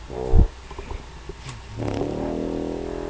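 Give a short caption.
Single F French horn (1921 Conn) playing.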